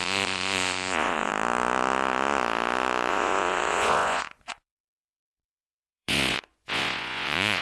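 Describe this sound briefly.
Fart sounds.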